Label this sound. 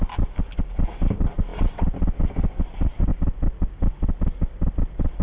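book pages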